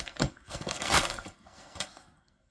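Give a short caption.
Crinkling and rustling of a torn kraft paper padded mailer as a boxed item is pulled out of it, with a few sharp clicks.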